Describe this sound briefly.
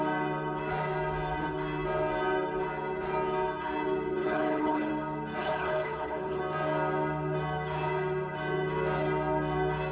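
Church bells pealing: several bells struck again and again, their tones ringing on and overlapping in a steady, continuous peal.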